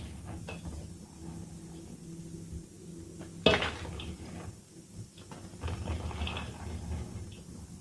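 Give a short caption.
Reformed gym chalk blocks and loose chalk powder being crushed and squeezed by hand in a steel bowl: irregular soft crunching and crumbling, with hands scraping against the metal bowl.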